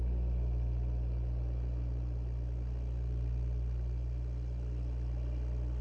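Loud, steady, deep rumbling drone from a dark psycore track's intro, with faint hissing textures above it and no beat.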